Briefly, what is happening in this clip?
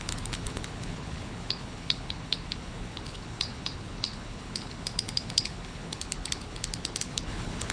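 Small plastic capsule-toy figures handled in the fingers and tapped by fingernails.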